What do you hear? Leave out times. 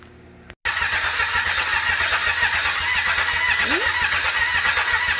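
Turbocharged Yamaha Apex snowmobile engine being cranked over on its starter.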